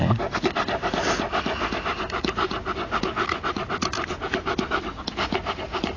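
Yellow Labrador retriever panting quickly and evenly.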